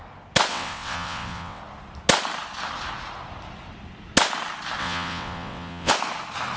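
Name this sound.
pistol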